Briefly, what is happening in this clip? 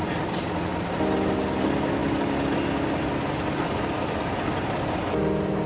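Large truck's diesel engine running as it manoeuvres, its note stepping up and down a few times.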